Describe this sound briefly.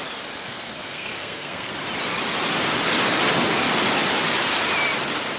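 Small sea waves washing up onto a sandy beach.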